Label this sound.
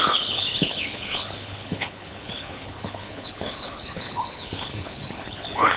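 bird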